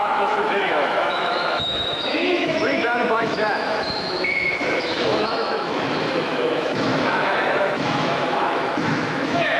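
Basketball being dribbled and bounced on an indoor court during play, with short high sneaker squeaks and players' voices calling in the background.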